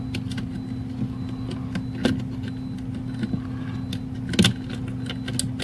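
Small plastic clicks and scrapes as a pry tool works a desoldered mechanical key switch loose from the keyboard plate, with a sharper click a little past two seconds in and another near five seconds. A steady low hum runs underneath.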